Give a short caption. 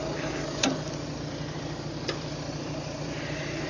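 Volvo G88 truck's diesel engine idling steadily, with a few sharp metallic clinks of hand tools.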